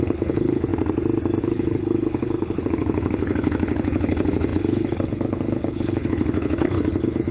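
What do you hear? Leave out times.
Single-cylinder engine of a 180cc pit bike running steadily.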